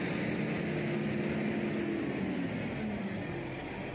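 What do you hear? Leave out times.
Shantui SD16 crawler bulldozer's diesel engine running steadily as the machine works through mud.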